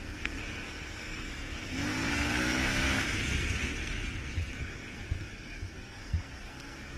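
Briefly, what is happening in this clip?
Suzuki DR-Z400E single-cylinder four-stroke dirt bike engine on the move, repeatedly accelerating with rising-pitch revs.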